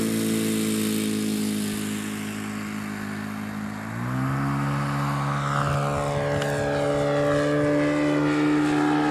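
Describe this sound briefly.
Model-aircraft four-stroke glow engine (OS FS-95V) turning a propeller.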